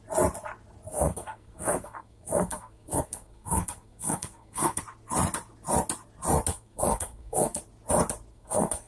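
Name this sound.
scissors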